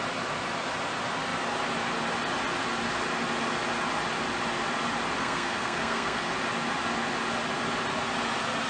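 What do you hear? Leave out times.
Steady whirring and humming of a powered-up CNC drill and tap center, with a faint low hum underneath.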